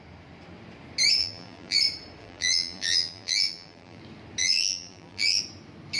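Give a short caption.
Caged lutino peach-faced lovebirds calling.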